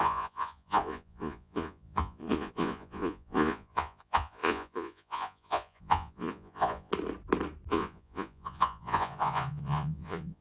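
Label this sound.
chalk chewing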